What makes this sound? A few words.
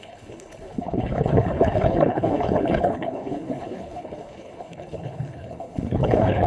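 scuba bubbles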